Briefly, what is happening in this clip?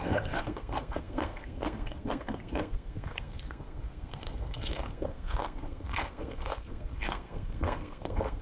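Close-miked eating sounds.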